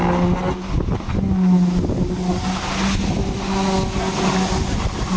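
Concrete pump running while concrete is fed through its hose into wall formwork: a loud, steady hum that drops away and comes back several times.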